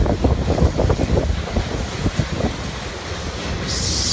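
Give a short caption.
Double-stack intermodal freight train's container well cars rolling past.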